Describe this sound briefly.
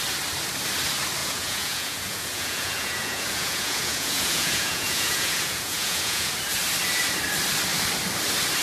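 Conveyor car wash tunnel running: the steady hiss and splash of water sprays and foam waterfall curtains pouring over a vehicle, with the tunnel's wash brushes turning.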